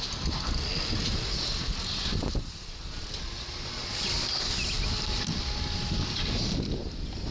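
Wind rumbling on the microphone of a camera riding along on a moving bicycle, with a few sharp knocks and rattles from the bike over the road surface, the sharpest about halfway through.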